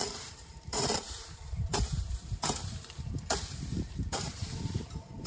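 A hoe chopping into the soil in steady strokes, about seven sharp thuds a little under a second apart.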